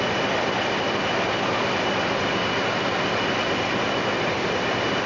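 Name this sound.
machinery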